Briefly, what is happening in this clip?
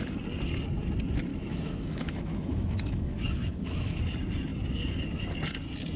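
A radio-controlled car's electric motor and gears whining in spurts as it drives over rocks, with knocks and scrapes of wheels and chassis on stone and a steady low rumble underneath.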